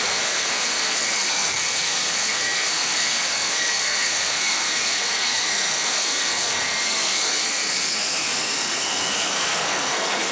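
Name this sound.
jet engine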